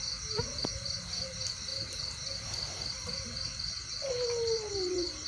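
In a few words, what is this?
cricket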